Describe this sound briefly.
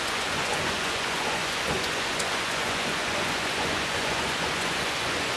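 Steady rain falling during a thunderstorm, an even hiss with faint scattered drop ticks.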